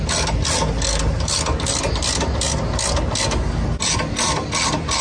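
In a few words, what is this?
ratchet wrench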